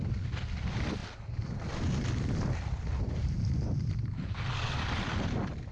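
Heavy wind buffeting on a GoPro's microphone during a fast ski descent, with the hiss of skis scraping and carving across groomed snow swelling with the turns, most strongly about four and a half seconds in and near the end.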